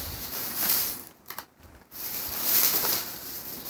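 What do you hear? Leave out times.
Rustling and handling noise as purchases are rummaged through and picked up.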